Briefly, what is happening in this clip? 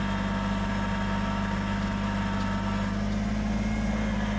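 Kubota BX23S compact tractor's three-cylinder diesel engine running steadily under way, heard close from the driver's seat, its note shifting slightly a few times.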